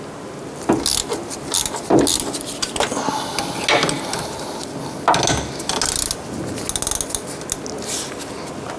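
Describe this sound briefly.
Hand ratchet clicking in several short bursts as 15 mm bolts are loosened and run out. Scattered single metal clinks fall between the bursts.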